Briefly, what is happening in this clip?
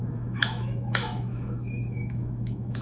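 Handheld crimp tool clicking as its handles are squeezed to crimp an RJ45 connector onto a network cable: a few short, sharp clicks at uneven intervals.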